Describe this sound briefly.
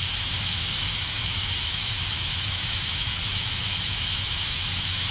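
Motorcycle cruising at a steady speed: its engine's low drone mixed with the rush of wind, even in level and pitch with no revving or gear changes.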